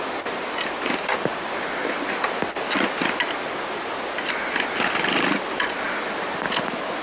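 Chickadee giving three short, very high chirps, with light taps and scratchy rustling close by as the small bird moves about the wooden frame.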